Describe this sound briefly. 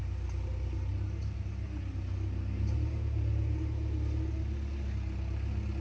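Wind buffeting an outdoor microphone: a steady low rumble that swells and eases.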